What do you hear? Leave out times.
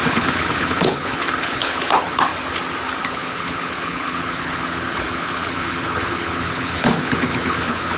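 Naan dough being slapped and patted by hand into rounds on a floured counter: irregular sharp slaps, over a steady mechanical hum.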